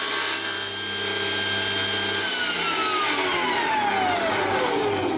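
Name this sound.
table saw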